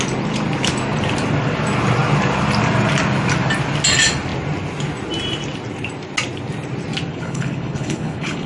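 Soaked tamarind squeezed and mashed by hand in a steel bowl of water: soft wet squelching with small clicks, and a sharp metallic clink against the bowl about four seconds in.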